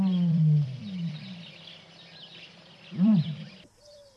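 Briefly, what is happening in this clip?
Animal calls.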